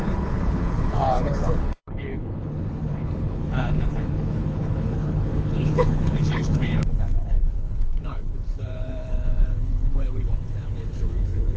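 Steady low rumble of road and engine noise heard from inside a moving car's cabin, with faint voices in the car.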